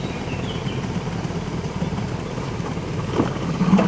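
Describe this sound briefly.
Small boat motor running steadily at low speed, a low even hum, as the boat creeps through shallow water.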